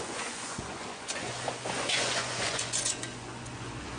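Light metallic clicks and rattles as a steel tape measure is handled and laid across a snowmobile ski, the sharpest about two seconds in. A low steady hum comes on about one and a half seconds in.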